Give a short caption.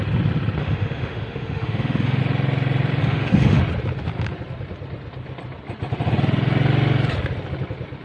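Motorcycle engine running while riding over a rough dirt track, with several surges of revving.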